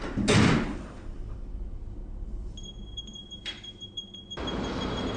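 Apartment door shutting with one loud thud. About three seconds in a high, steady ringing tone with faint regular pulses comes in, and a steady hiss joins it shortly after.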